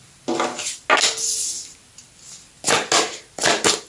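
Tarot cards being handled: drawn off the deck and laid down on the table. There are a couple of short soft rustles in the first half, then four quick sharp card snaps in the second half.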